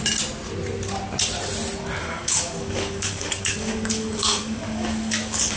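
A raw carrot stick being bitten and chewed: about six short, crisp crunches at irregular gaps.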